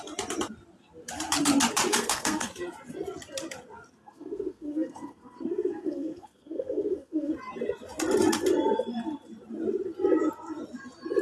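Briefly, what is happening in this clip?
Pigeons cooing, low coos following one another continuously.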